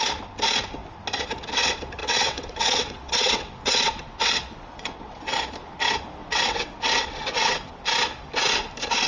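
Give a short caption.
Hand-forged hook tool cutting a wooden bowl blank on a pole lathe.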